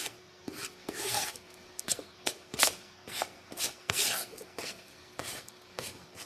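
Knife blade scraping and tapping across a plastic cutting board as chopped chicken is pushed off it into a pot, in irregular strokes about one or two a second.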